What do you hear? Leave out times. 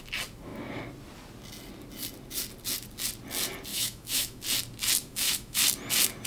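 Merkur 37C slant safety razor with a Derby blade scraping through lathered stubble in short strokes. There are a few strokes, a short pause.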